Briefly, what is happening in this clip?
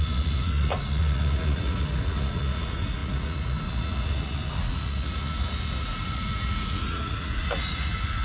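Eachine E129 micro RC helicopter in flight.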